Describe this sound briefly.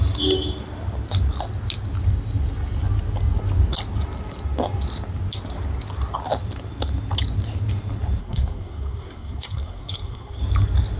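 Close-up chewing of fried chicken: many short, irregular wet mouth clicks and smacks as the meat is bitten and chewed, over a low steady rumble.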